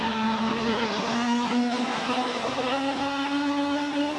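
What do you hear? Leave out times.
Diesel engine of a John Deere 830 pulling tractor running hard under load on a pull, its note climbing slowly.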